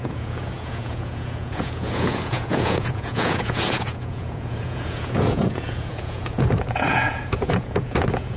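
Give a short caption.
Irregular knocks, bumps and rustles of someone clambering up among wooden attic rafters and insulation, over a steady low hum.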